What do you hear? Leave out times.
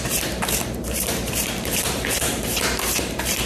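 A deck of tarot cards being shuffled by hand.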